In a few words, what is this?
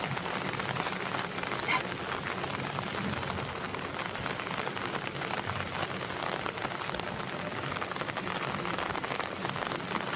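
rain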